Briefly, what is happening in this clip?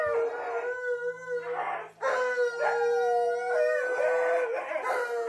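Siberian husky howling.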